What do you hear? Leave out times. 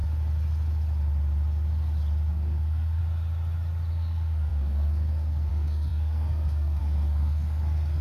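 Heavy earthmoving machine's diesel engine running with a steady low drone.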